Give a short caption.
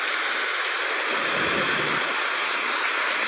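Steady rushing hiss of pond fountain aerator spray falling onto the water.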